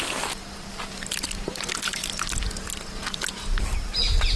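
Scattered light clicks, clinks and crunchy scraping of a metal ladle against a large cooking pot as cooked spaghetti is stirred and lifted out, over a faint steady hum.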